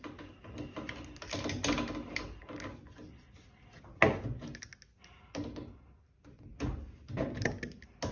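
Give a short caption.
Irregular metallic clicks and knocks of an adjustable spanner fitting onto and turning a brass radiator drain-off valve, opening it to drain the central heating system.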